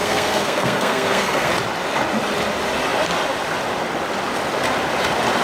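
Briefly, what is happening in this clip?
Steady rush of river rapids, with a Streamline RC Thrasher jet boat running across the current; its battery-powered water-jet drive gives a faint whine under the water noise.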